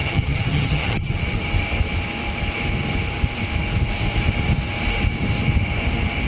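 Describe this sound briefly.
Steady rumble and rushing noise of wind and machinery on the deck of a destroyer under way at sea, with a steady high whine over it.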